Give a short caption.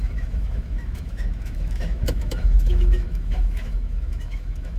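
Low, steady engine and road rumble heard inside the cab of a moving pickup truck.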